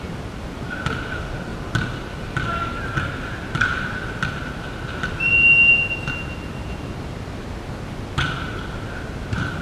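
Referee's whistle blown once in a large sports hall, a single high tone held for about a second and a half near the middle, signalling play in a volleyball match. Several sharp knocks of the ball being bounced and struck come before and after it.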